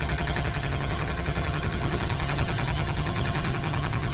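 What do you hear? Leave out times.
SAME tractor's diesel engine running steadily as the tractor drives along a rough, muddy track.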